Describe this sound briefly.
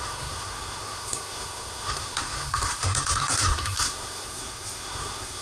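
Typing on a computer keyboard.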